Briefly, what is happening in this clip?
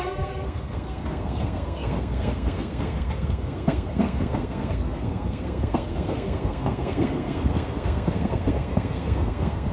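Moving express train heard from its open coach door: a steady rumble of the wheels with a rapid clickety-clack over rail joints and points.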